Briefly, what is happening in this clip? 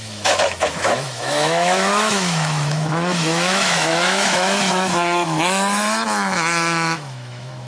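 Historic rally car engine at full load on a gravel stage, revs climbing and dropping repeatedly as it shifts through the gears, with tyre and gravel noise.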